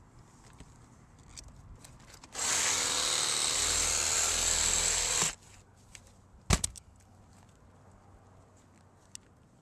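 Makita cordless reciprocating saw running for about three seconds as its blade is worked up under the shingles at the edge of the roof hole, cutting through roofing nails that would block the vent flashing. A single sharp knock follows about a second after it stops.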